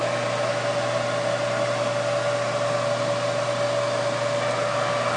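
A 1960s GE portable soft-bonnet hair dryer running: the blower motor in its case sends air through the hose into the bonnet, giving a steady hum with a held mid-pitched whine.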